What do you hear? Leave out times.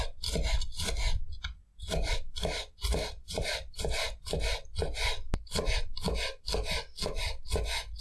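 Chef's knife chopping garlic cloves on a wooden cutting board.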